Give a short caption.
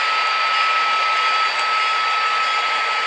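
H0-scale model coal hopper cars rolling along the track, their small metal wheels making a steady rolling hiss on the rails.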